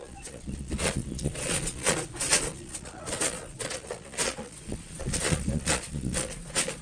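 Hand file rasping along the overhanging edge of high-pressure laminate (fórmica) to trim the excess flush, in quick repeated strokes about three a second.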